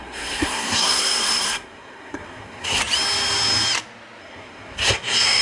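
Cordless drill boring into a metal countertop support bracket in three separate bursts, each spinning up and holding a steady whine for about a second before stopping.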